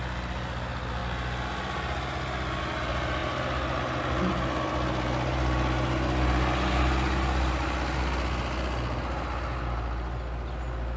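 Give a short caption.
Mahindra Arjun Novo 605 DI tractor's four-cylinder diesel engine, fitted with an added turbocharger, running steadily under load as it pulls a tine cultivator through the soil.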